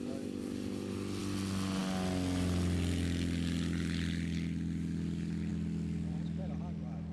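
Light propeller aircraft going past with its engine note falling in pitch, loudest about three seconds in, over a steady low engine hum that runs throughout.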